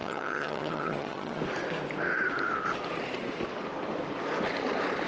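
Sea waves washing on the shore, a steady rushing wash mixed with wind on the microphone.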